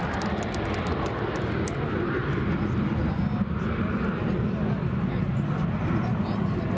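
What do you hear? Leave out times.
Airliner taking off: continuous, loud engine noise as the plane lifts off the runway and climbs away.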